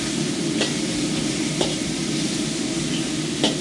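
Pieces of deer heart sizzling in oil in a hot wok, stirred with a metal spatula that clinks and scrapes against the wok about four times.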